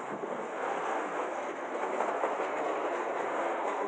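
Steady outdoor city background noise, an even hiss with no single clear source standing out.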